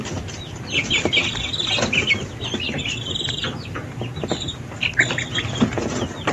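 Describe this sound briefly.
Goslings peeping quietly with many short, high calls while they peck and tug at a bunch of fresh dill, with frequent small clicks and rustles from their bills working the stems.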